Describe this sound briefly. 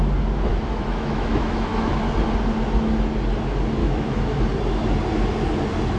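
South Western Railway diesel multiple unit running in along the platform. Its diesel engines make a steady rumble with the noise of the carriages rolling past, and a low engine hum swells and fades a few times.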